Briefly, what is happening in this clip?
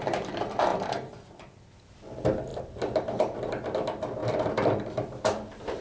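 Screws being undone from a tumble dryer's sheet-metal side panel with a hand screwdriver: scattered clicks, scrapes and rattles of screwdriver, screws and metal, with sharper knocks of the panel being handled.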